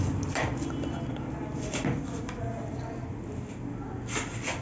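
A steel spoon stirring chopped, juicy citrus pieces in a plastic bowl: a handful of scattered clicks and scrapes of the spoon against the bowl, with a low hum at the very start.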